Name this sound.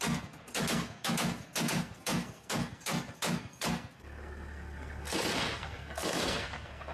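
machine gun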